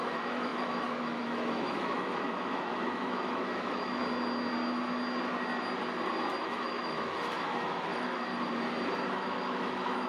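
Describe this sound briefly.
Sanitaire SC679J commercial upright vacuum cleaner, fitted with a Vibra-Groomer II brush roll, running steadily with a constant high motor whine as it is pushed over carpet.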